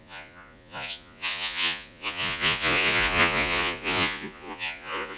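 Plastic packaging crinkling and rustling as it is handled: faint at first, then loud, dense crackling from about a second in until shortly before the end.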